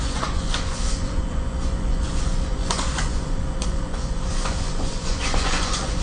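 Photographs and papers being handled: faint scattered rustles and light taps, over a steady faint hum of room tone.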